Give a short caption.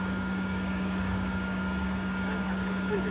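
A double-decker bus heard from inside the upper deck as it drives.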